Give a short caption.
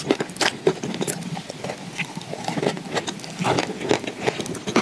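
Close-miked mouth sounds of someone eating a thick, creamy paste: wet, sticky smacking of the lips and tongue with frequent irregular clicks.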